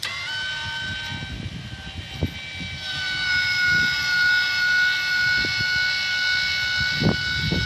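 Electric linear actuator motor running and extending to tip a Brinly dump cart's bed: a steady geared whine that starts abruptly just after the beginning and gets louder about two and a half seconds in. A few low knocks come from the mechanism.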